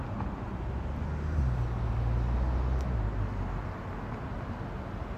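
Road traffic: a steady hum of passing vehicles, with a louder low rumble for about a second and a half, about one and a half seconds in.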